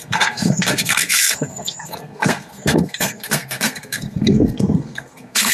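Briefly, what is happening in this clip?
Hand screwdriver working screws out of a subwoofer's metal amplifier plate, a run of small clicks and scrapes.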